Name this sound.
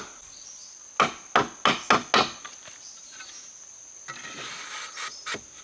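wood chopping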